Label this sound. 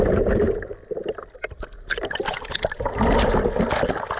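water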